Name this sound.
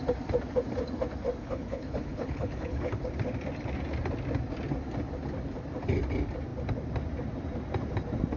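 steam locomotive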